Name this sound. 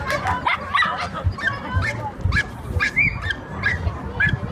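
dog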